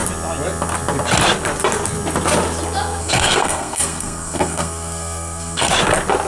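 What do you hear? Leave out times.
Table-tennis practice against a ball robot: sharp clicks of plastic table-tennis balls off the bat and bouncing on the table.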